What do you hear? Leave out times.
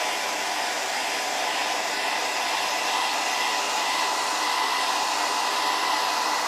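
Handheld hair dryer switched on and running at a steady pitch: a loud, even rush of blown air with a steady whine under it.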